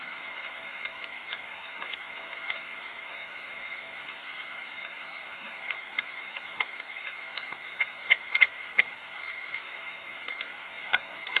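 Steady faint hiss from an outdoor nest webcam's microphone, with scattered irregular ticks and clicks. A cluster of sharper clicks comes about two-thirds of the way through.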